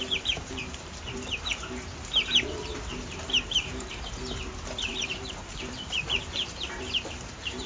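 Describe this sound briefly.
Birds chirping outdoors: rapid short high chirps through the first part that grow sparse later, with a few sharp clicks in between.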